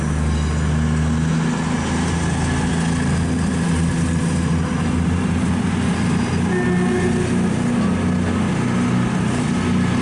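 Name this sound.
diesel train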